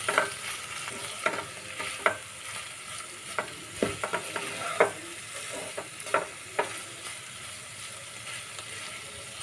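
Sliced spiny gourd frying in oil in a nonstick pan, with a steady sizzle. A slotted spatula stirs and scrapes the pan in irregular strokes, fewer toward the end. The sound cuts out for a moment just before the end.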